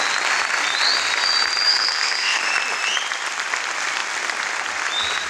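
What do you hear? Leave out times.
Audience applauding steadily in an auditorium, a dense run of many hands clapping.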